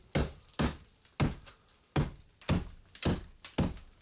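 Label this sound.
hammer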